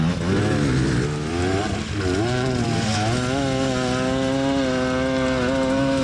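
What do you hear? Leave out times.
Dirt bike engine revving, its pitch rising and falling several times.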